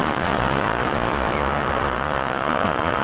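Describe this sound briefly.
Busy street traffic.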